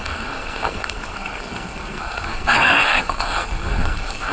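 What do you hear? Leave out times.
Low rumble of wind and handling noise on a body-worn camera microphone, with a few faint sharp clicks.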